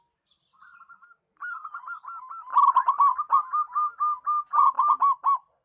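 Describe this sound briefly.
Zebra dove (perkutut) singing.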